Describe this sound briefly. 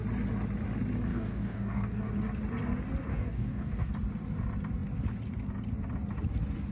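Compact excavator's diesel engine running steadily, its pitch shifting up and down as it carries a fallen tree in its bucket and thumb.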